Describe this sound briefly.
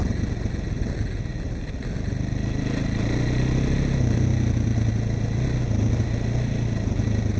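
Suzuki LT-Z400 quad's single-cylinder four-stroke engine under throttle, its revs rising and falling.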